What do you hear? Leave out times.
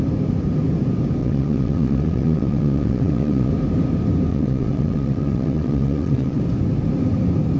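Airbus A321-200 jet engines at takeoff climb thrust, heard inside the passenger cabin as a loud, steady rumble with a steady whine over it.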